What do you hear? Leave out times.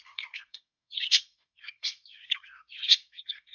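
Budgerigar warbling and chattering without letup: a fast stream of chirps, squeaks and sharp clicks.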